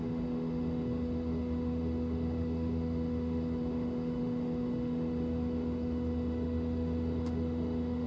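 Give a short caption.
Boeing 737-700's CFM56-7B turbofan engines heard inside the cabin during the climb after takeoff: a loud, steady drone with a strong low hum and fainter whining tones above it, over a low rumble.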